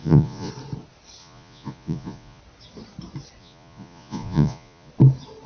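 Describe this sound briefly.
Fine embroidery needle and silk floss thread worked through fabric stretched taut in an embroidery hoop: soft scratching and ticks as the thread is drawn through, with a few sharp taps as the needle is pushed through.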